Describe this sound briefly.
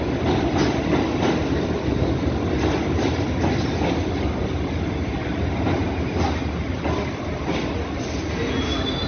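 New York City IRT subway train pulling into the station and running along the platform, a loud steady rumble of wheels on rail with rapid clicking.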